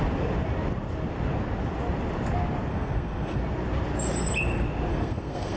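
Steady low rumble of a Keihan 13000 series electric commuter train moving slowly through a rail yard, with a brief high squeal about four and a half seconds in.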